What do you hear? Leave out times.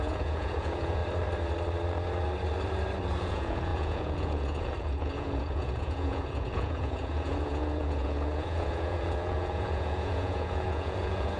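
Race-car four-cylinder engine in a VW Scirocco, heard from inside the cabin at racing speed.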